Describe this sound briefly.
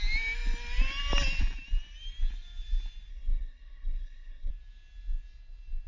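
Stryker RC flying wing's electric motor and propeller whining.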